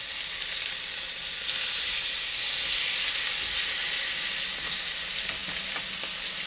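Sausages and bacon frying in oil in a rectangular Boaties frying pan, a steady sizzle, with a few light clicks as the rashers are laid in.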